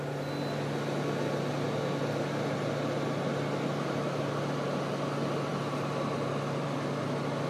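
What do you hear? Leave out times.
Frigidaire 12,000 BTU window air conditioner running on fan only.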